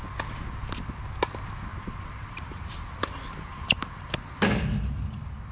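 Tennis ball hits and bounces on a hard court: a string of sharp pops, with one loud strike about four and a half seconds in. Wind rumbles on the microphone throughout.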